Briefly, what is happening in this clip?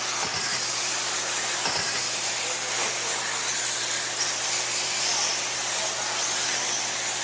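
Several 1/8-scale electric off-road RC buggies running on a dirt track: a steady, high-pitched motor whine with tyre noise, and a few low thumps.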